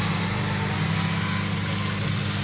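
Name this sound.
machine hum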